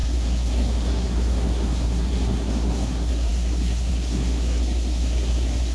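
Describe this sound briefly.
Khokhar Harambha Deluxe 32x40 multicrop thresher running at working speed while bundles of dry crop are fed into its intake: a loud, steady mechanical drone, strongest in a deep low hum.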